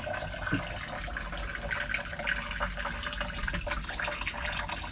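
Water trickling in a thin stream from soaked fiberglass ceiling insulation into a plastic tub, with a steady patter of small drips. It is a leak under a roof-mounted RV air conditioner, where water gets past the seal through the bolt holes and soaks the insulation.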